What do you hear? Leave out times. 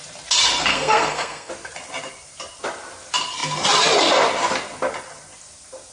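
Metal spoon stirring thick chicken curry in a pressure cooker, scraping and knocking against the pot in short bursts.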